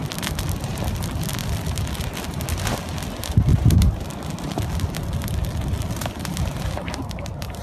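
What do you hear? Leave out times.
Forest fire burning through dry shrubs and undergrowth, crackling and popping with many small snaps.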